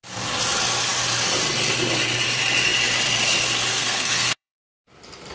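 Model steam locomotive running along its track: a steady mechanical whirr of its electric motor and gearing with a low hum. It cuts off abruptly about a second before the end, and a fainter running sound starts again just after.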